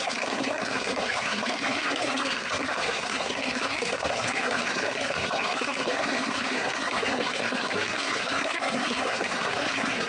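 A small stream of water running steadily over rocks, a continuous trickling, splashing flow.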